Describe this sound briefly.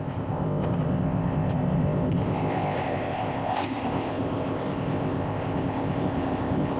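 A motor vehicle's engine running steadily close by.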